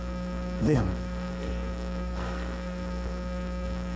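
Steady electrical mains hum, with a single short spoken word about a second in.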